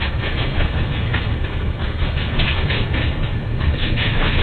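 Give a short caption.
Freight train rolling slowly into the station: a low rumble with irregular clicking and rattling from the wagons.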